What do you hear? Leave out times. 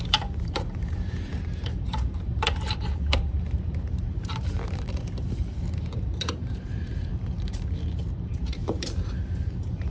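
Scattered small clicks, taps and rubbing from hands twisting and working a rubber carburetor intake hose and its metal clamp loose on a 1968 Honda CT90, over a steady low hum.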